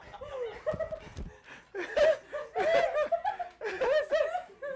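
People laughing in several loud bursts, about one a second.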